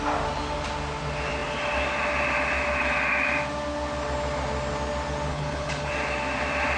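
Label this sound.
breathing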